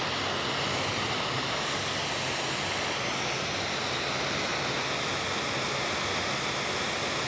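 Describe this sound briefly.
ANOVI 30S electric high-pressure washer (3 kW motor, 180 bar) spraying through its green 25-degree fan nozzle: a loud, steady hiss of the water jet striking weeds and pavement.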